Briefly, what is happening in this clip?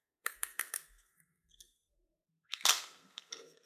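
Small hard-shelled candies poured and stirred by hand, clattering against each other and against plastic toy tubs.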